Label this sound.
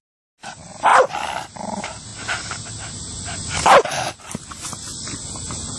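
dog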